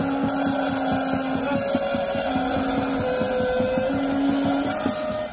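Small guitar amplifier giving out a loud, harsh, distorted noise: a dense, fast pulsing with a few held notes over it. It drops in level near the end.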